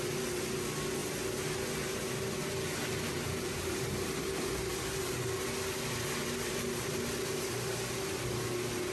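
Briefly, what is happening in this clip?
Single-disc rotary floor buffer running steadily, its motor humming as the abrasive pad screens a hardwood floor's finish.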